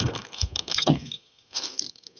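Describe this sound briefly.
A red plastic interior tub being pushed and worked into a diecast toy car's metal body: irregular clicks, creaks and scrapes of plastic against metal close to the microphone.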